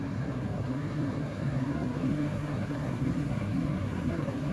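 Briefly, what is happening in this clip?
Claas Dominator combine harvester's diesel engine and threshing gear running steadily as it harvests, a constant low drone with a steady hum.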